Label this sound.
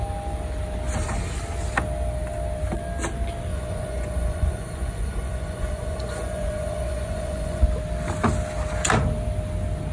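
washer door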